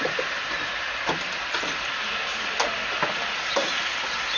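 Steady hiss from a steam train, with a handful of sharp clicks and knocks at irregular spacing.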